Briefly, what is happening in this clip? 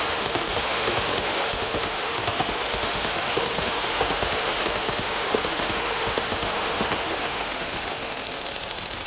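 Gauge One model coaches rolling on garden-railway track: a steady noise of many small wheels on the rails.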